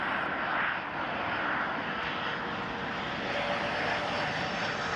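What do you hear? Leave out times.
Air Canada Airbus A330-300 on final approach, its twin Rolls-Royce Trent 700 turbofans growing louder as the jet comes closer.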